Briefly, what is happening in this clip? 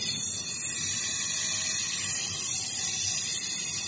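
Automated fiber laser welder running a weld cycle.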